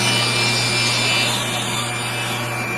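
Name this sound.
power saw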